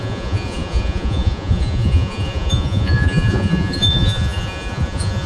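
Wind chimes ringing in the breeze, scattered high notes struck at random, one note ringing on for a couple of seconds about halfway through. A steady low rumble of wind on the microphone sits under them and is the loudest part.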